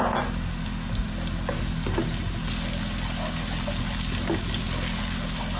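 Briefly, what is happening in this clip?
Chopped garlic and panch phoron spices sizzling steadily in hot mustard oil in a metal karai.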